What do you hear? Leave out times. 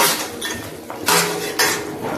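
Metal spatula clinking against a steel plate and steel kadai as fried fish pieces are pushed into simmering curry: about five sharp clinks, irregularly spaced.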